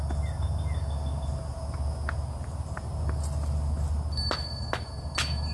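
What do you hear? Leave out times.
Outdoor ambience: a steady low rumble with steady high insect-like tones and a few short falling chirps.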